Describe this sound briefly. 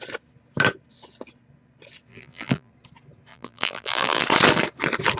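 Trading cards being handled at a table: small clicks and rustles.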